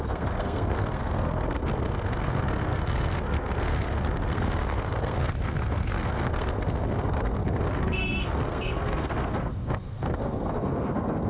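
Motorcycle running at road speed, its engine and road noise mixed with heavy wind on the microphone. A horn beeps twice briefly about eight seconds in.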